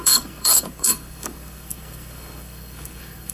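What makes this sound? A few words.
ratchet wrench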